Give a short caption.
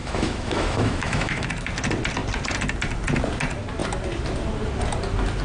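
Typing on a computer keyboard.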